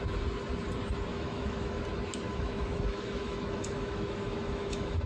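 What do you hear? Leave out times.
Steady low background hum with a constant tone, like a fan or appliance running, and a few light clicks scattered through it.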